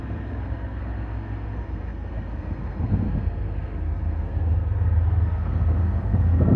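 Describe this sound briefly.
Diesel locomotives of an arriving Norfolk Southern train.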